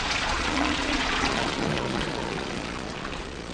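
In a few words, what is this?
fountain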